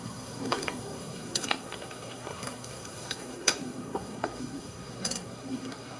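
Metal fork clinking and scraping against a glass plate while eating, in scattered light clicks with one sharper clink about three and a half seconds in.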